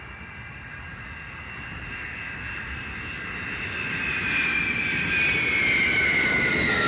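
Saab GlobalEye jet's twin Rolls-Royce BR710 turbofan engines as the aircraft approaches and passes close by: a high engine whine that grows steadily louder while its pitch drifts down, dropping further about seven seconds in.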